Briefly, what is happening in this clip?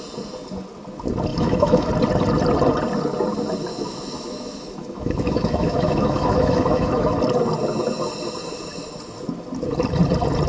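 Scuba diver breathing through a regulator underwater.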